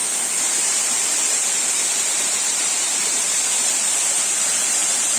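Waterfall spilling over moss-covered rock ledges into a pool: a steady, even rush of falling water.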